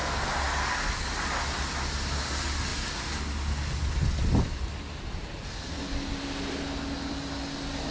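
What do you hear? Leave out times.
Christ Cadis C17 rollover car wash running its drying stage. After a quieter stretch with a steady motor hum.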